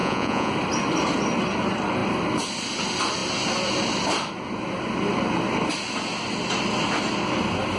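Cabin noise of a Volvo B9SALF low-floor city bus on the move: its Volvo D9A diesel running under a steady blend of road noise and body rattle. A few sharp knocks come through about two to four seconds in.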